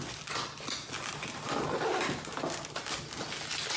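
Plastic packaging on first-aid items crinkling and rustling as they are handled, with a few light clicks and knocks in between.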